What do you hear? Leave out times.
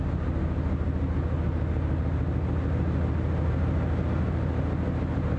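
Car ferry's engines running steadily under way: a loud, even, low drone with a faint steady hum above it that does not change.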